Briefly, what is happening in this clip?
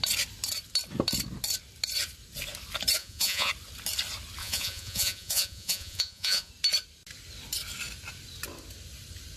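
Metal spoon scraping and clinking against the inside of a mortar in irregular strokes, stirring a pounded clam salad and scooping it out onto a plate. Some strokes leave a short metallic ring.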